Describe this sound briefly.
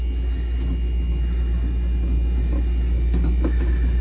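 Phillips screwdriver backing screws out of a refrigerator's rear metal cover, with a few light clicks, over a steady low hum.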